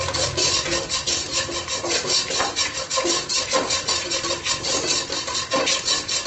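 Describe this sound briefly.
Wooden spatula scraping and stirring sliced shallots and spice powders around a granite-coated pan in quick, repeated strokes.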